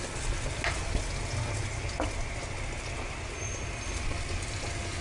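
Shredded-cabbage pakoras shallow-frying in hot oil in a pan, a steady sizzle. A sharp click about half a second in and a fainter one a second later, from the metal spoon against the pan.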